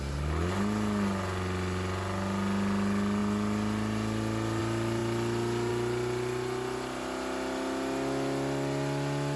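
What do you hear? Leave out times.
2.0-litre Ford Pinto four-cylinder engine with a 32/36 twin-choke carburettor, running under load on an engine dyno during a standard baseline power run.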